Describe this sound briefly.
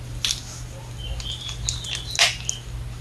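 Thick slime squeezed from a plastic piping bag into a bowl of slime: faint sticky clicks and wet pops as it flows out.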